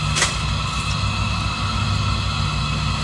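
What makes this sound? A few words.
hum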